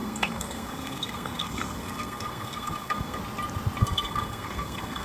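Slow, thin pour of hot water from a metal pot onto coffee grounds in a pour-over dripper over a metal mug: a faint trickle with a steady thin ringing tone and scattered light ticks, a cluster of them about three and a half seconds in.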